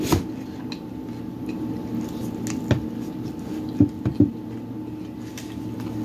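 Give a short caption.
Close-up eating sounds of a person chewing a soft falafel taco with the mouth closed.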